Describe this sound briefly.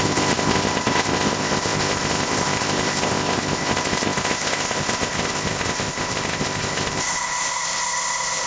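Steady helicopter engine and rotor noise with a constant high-pitched whine. Its tone changes abruptly several times.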